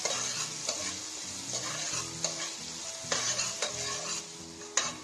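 Chopped onions sizzling in oil and butter in a stainless steel pot while a metal spoon stirs them, scraping and clicking against the pot, with two sharper clicks near the end. The onions are being sautéed to a light brown.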